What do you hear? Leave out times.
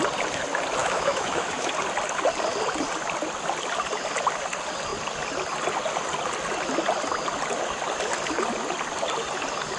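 River current rushing and gurgling steadily past the bank, a constant crackling wash of water.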